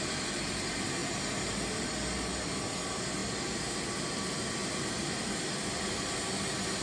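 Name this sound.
furnace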